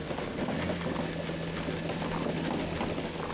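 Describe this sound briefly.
Brushless electric motor (Leopard LC8072 outrunner) of a giant-scale RC Robin DR 400 spinning its large propeller with a steady whine.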